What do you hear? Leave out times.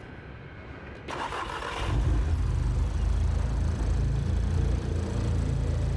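Turbocharged Audi four-cylinder engine starting: a few faint clicks.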